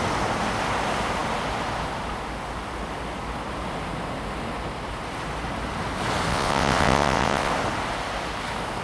枋山鄉中山路三段, Fangshan Township - Late night seaside
Late night seaside, traffic sound, Sound of the waves
Zoom H2n MS+XY
Fangshan Township, Pingtung County, Taiwan, 28 March 2018, ~04:00